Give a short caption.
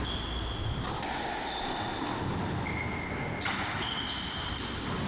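Squash rally.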